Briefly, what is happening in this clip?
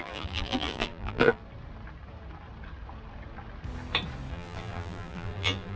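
Metal parts clattering and clinking on a shop press bed as a freshly pressed-out lower ball joint is handled.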